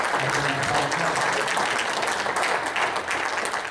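Church congregation applauding: many hands clapping together, steady and dense, then starting to die away near the end.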